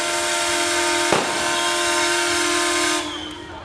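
Paddle steamer's steam whistle blowing one long steady note, cutting off about three seconds in. A single sharp bang sounds over it about a second in.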